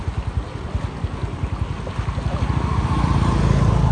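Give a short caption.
A small motorbike engine idling with a fast, even putter.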